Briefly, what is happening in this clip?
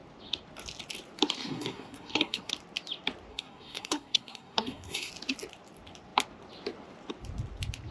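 Sparrow chicks pecking at food, an irregular stream of small taps and cracks, with a few brief rustling flurries.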